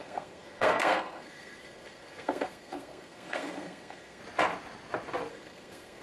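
Plastic bottom cover of an Asus K75VJ laptop being pried off, its clips snapping loose: a loud double snap about a second in, then five or six lighter clicks and knocks as the panel comes away.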